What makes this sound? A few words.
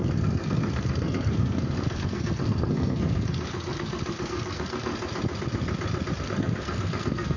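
tractor engine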